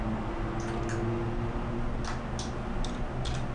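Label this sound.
computer mouse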